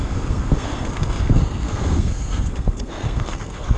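Mountain bike riding fast down a dirt trail: steady tyre and trail rumble with irregular knocks and rattles as the bike goes over bumps.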